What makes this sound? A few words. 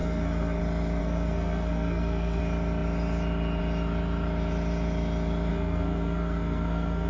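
machine hum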